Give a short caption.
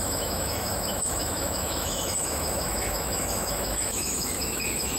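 A steady high-pitched insect chorus from the forest, with birds calling now and then over it and a low steady rumble underneath.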